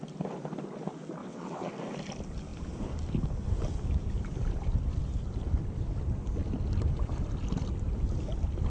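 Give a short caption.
Wind buffeting the microphone and water splashing against the side of an inflatable boat, with a few brief faint voices.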